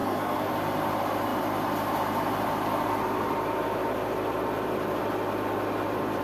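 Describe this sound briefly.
Wheat thresher driven by a Fiat tractor's PTO, running steadily under load with an even mechanical drone and steady humming tones.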